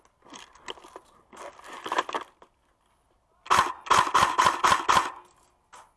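Airsoft rifle firing a rapid string of about eight shots, roughly five a second, after a couple of seconds of irregular knocks and rustling.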